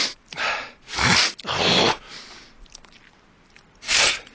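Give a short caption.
A person panting hard from running.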